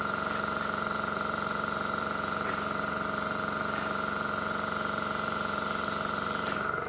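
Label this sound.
motor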